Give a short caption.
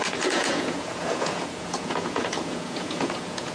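Computer keyboard keys pressed one at a time in irregular clicks.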